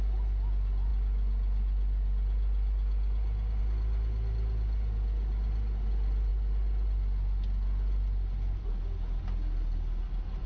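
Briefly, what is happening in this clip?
Work truck's engine and drivetrain running steadily as it is driven, heard from inside the cab as a loud, constant low rumble.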